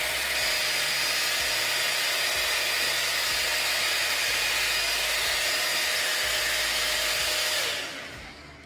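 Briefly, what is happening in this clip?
5-in-1 hot air styler (a Dyson Airwrap copy) running steadily.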